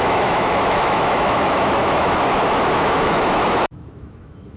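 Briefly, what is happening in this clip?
DMU train running at speed, a very loud, steady rushing rumble heard from aboard.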